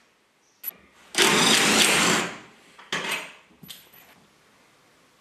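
A power tool on a socket runs for about a second, around a second in, spinning out a bolt that holds a car seat runner to the floor. Short metallic clicks and knocks from the socket and seat runner come before and after it.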